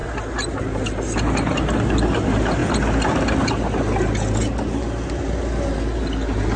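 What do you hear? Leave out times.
Diesel engine of heavy earthmoving machinery running steadily, with many small knocks and rattles throughout.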